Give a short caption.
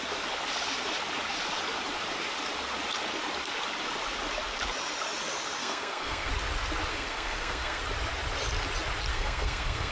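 Steady rushing of running water, like a stream.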